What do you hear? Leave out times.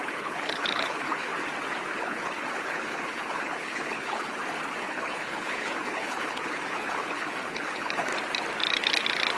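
Steady rush of running water, with short rattling bird calls breaking in a few times.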